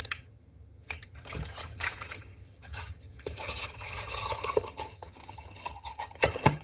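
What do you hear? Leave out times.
Small clear plastic jewelry bags crinkling and being torn open by hand, in irregular bursts.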